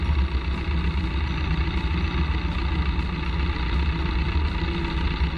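Piper L-4 Cub's piston engine and propeller droning steadily in flight, heard from inside the small cabin.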